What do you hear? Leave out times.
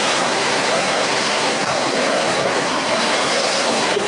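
Autorack freight cars rolling past on the rails: steady noise of steel wheels on track.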